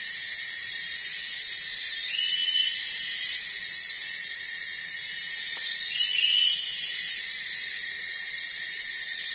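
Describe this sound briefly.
Forest ambience: a steady, high-pitched drone of insects.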